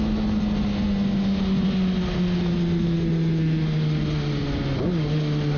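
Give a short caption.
Kawasaki ZX-6R 636 inline-four running through a Carbox racing exhaust, heard from the rider's seat.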